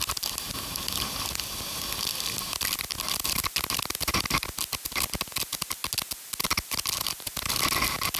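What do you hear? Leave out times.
Typhoon wind and wind-driven spray buffeting the camera microphone.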